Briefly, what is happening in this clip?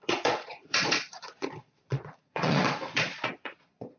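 Unboxing a hockey card box: the metal tin and the inner box are opened and handled, making a scatter of irregular clicks, knocks and rustles.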